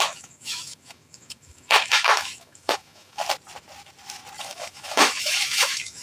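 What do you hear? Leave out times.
Black plastic bubble wrap being cut with a small blade and pulled apart by hand: crackling, rustling and tearing in irregular short bursts with quiet gaps between them.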